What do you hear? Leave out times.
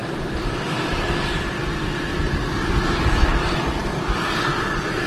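AgustaWestland AW101 Merlin helicopter starting up: a steady turbine whine over a loud hiss.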